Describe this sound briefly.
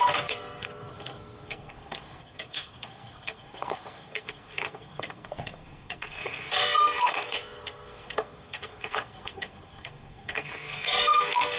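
30-hour German cuckoo clock ticking steadily. Several times its cuckoo calls, two-note pipe calls in bursts.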